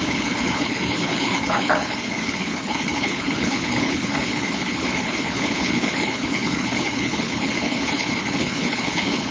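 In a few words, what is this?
food processor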